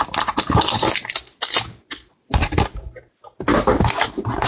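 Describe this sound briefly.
Cardboard trading-card hobby boxes being handled and opened by hand, with the rustle and crinkle of foil-wrapped card packs and irregular taps and knocks on a tabletop.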